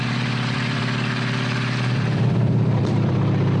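Heavy vehicle engines running steadily, growing louder about halfway through.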